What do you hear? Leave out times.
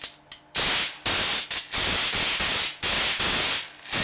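High-voltage arcs from a rig of microwave-oven transformers burning across the wet innards of a waterlogged photocopier: loud crackling discharges in long bursts and short snaps, stopping and starting, with a low steady hum in the pauses.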